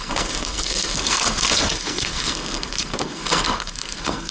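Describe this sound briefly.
Irregular cracking and snapping of twigs and dry brush, with rustling between the sharper cracks.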